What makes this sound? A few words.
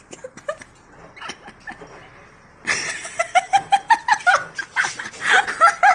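laughter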